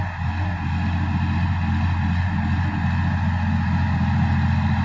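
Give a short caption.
Sonalika DI-50 RX tractor's diesel engine running steadily under load while its rear-mounted rotary tiller churns dry soil.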